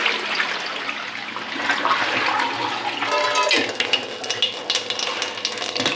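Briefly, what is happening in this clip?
Tap water running and splashing into a steel pot of squid in a stainless steel sink as the squid are rinsed by hand.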